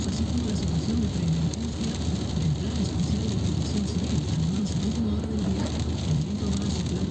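Car interior at motorway speed in heavy rain: steady engine and tyre noise with rain on the windscreen. Over it runs a low voice that wavers continuously in pitch.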